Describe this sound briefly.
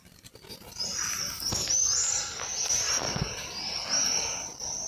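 Small birds chirping and twittering steadily.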